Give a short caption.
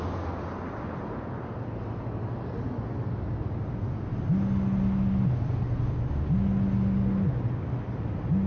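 Car driving with steady road and engine noise.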